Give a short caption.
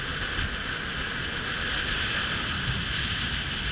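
Small motorboat under way: its motor running steadily.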